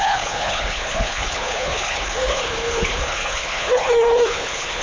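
Distant dogs baying in a few drawn-out calls over a faint outdoor hiss, the loudest about four seconds in.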